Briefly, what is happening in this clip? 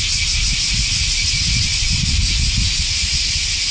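Cicadas singing in a dense, steady chorus: a high buzz with a fine, rapid pulse. Irregular low rumbling comes and goes underneath.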